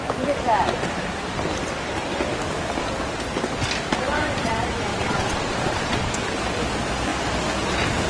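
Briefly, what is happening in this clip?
Steady outdoor hiss of a busy city square, with faint voices of people nearby coming and going.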